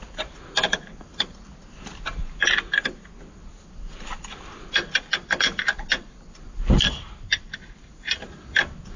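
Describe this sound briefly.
A 3/4-inch steel wrench clinking on the bolt heads of a tractor belt-pulley housing as the bolts are tightened a bit at a time by hand. The wrench is lifted and reset on the bolt over and over, giving irregular clusters of sharp clicks.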